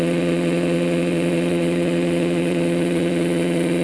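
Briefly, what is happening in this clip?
Kenne Bell twin-screw supercharged V8 of a Ford F-150 SVT Lightning running steadily on a chassis dyno.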